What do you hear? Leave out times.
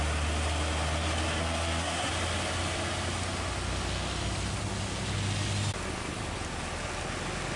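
Heavy diesel trucks passing one after another on a wet road.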